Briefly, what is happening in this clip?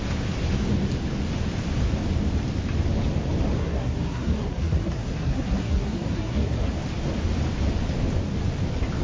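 Thunderstorm: steady rain with a continuous low rumble of thunder, no single sharp clap standing out.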